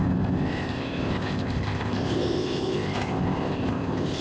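Monster truck engine running loud and steady as the truck drives around the track.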